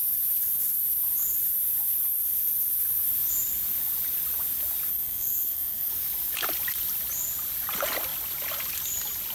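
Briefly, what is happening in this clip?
A hooked catfish splashes and thrashes on a line in shallow, muddy stream water, with short splashes a few times.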